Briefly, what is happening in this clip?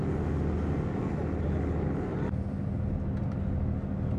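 A steady engine hum with a murmur of voices in the background.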